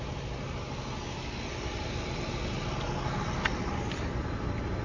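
Goodman heat pump outdoor unit running: a steady mechanical hum from the compressor cabinet, with one sharp tick about three seconds in.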